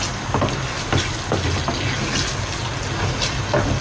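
Minced meat frying in ghee in a kadai, sizzling steadily, while a spatula stirs it and knocks and scrapes against the pan a few times.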